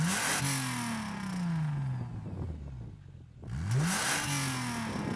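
Mercedes-Benz W212 E350 V6 through a Fi Exhaust valvetronic exhaust with its valves closed, revved hard twice from idle. Each rev climbs quickly in pitch and then winds back down slowly over about two seconds.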